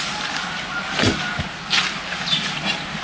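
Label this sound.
crowbar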